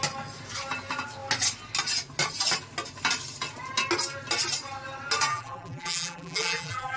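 A metal spoon scraping and tapping cubes of raw paneer off a steel plate into an aluminium pot of gravy, with repeated sharp clinks and brief metallic ringing. A low sizzle sounds underneath.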